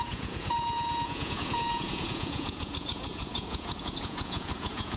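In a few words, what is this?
crossing alarm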